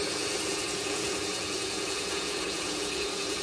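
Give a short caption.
BOKY benchtop drill press running with its twist bit cutting into a steel plate.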